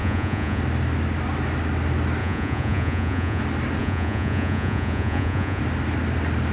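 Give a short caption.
Steady low drone of a riverboat's engines under way at cruising speed, with wind and water rushing past the hull.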